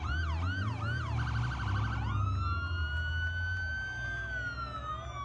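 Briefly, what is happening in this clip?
Several emergency vehicle sirens sounding at once, slow rising and falling wails that switch several times into short stretches of fast yelping, with low engine rumble from the passing convoy beneath.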